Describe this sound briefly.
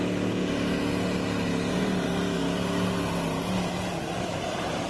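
Hot rod semi truck's diesel engine running at full power, pulling the sled down a dirt track.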